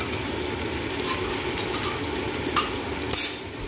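A whole chicken frying in oil and onion in a steel pot, with a steady sizzle. A few light clinks of a spoon against the pot come through it, the strongest near the end.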